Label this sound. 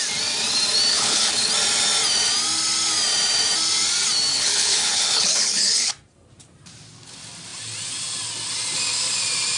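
cordless drill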